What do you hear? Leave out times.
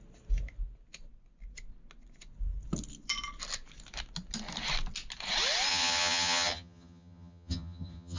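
Metal parts and wires of an old furnace blower motor knocking and clicking as they are handled.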